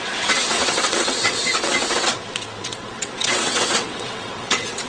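Shop cash register printing a receipt, a mechanical chatter in two spells: about two seconds near the start and a shorter one around four seconds in.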